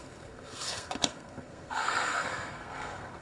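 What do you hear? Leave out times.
A small plastic packet rustling as sesame seeds are shaken out over a dish.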